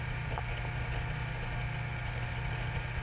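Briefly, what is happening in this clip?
Motorboat engine running steadily, with wind rushing over the microphone.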